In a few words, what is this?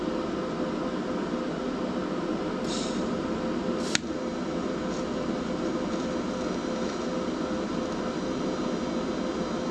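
fan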